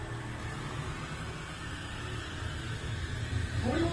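Steady hiss with a low rumble underneath, with no distinct event; a voice-like sound rises right at the end.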